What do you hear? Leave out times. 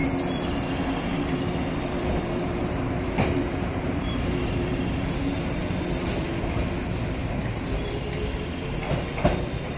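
A 115 series electric train pulling out of the station.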